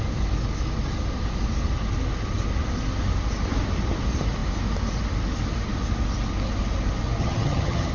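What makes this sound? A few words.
rumble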